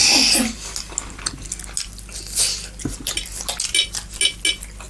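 Close-miked eating: a sausage being bitten and chewed, and a metal fork clinking against a plate several times, most of all near the end.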